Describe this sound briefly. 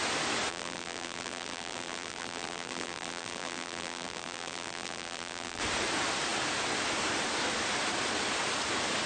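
Steady rush of falling water, an even hiss that does not change, starting and stopping abruptly.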